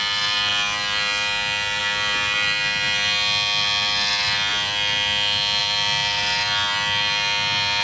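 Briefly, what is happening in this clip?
Electric hair clippers running steadily with an even motor hum.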